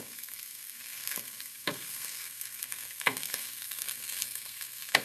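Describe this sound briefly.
Bamboo shoots and baby corn sizzling in a nonstick frying pan while a metal spoon stirs them.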